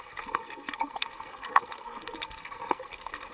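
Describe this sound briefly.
Sea water gurgling and sloshing around a camera held underwater, with many irregular sharp clicks and crackles, a few louder than the rest.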